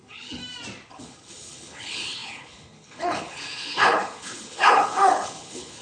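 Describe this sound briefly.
Newborn Japanese Chin puppies crying.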